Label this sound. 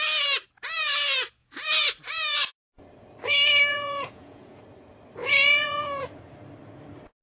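animals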